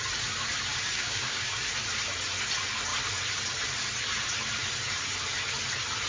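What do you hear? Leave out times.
Steady hiss of water running in a small tiled bathroom.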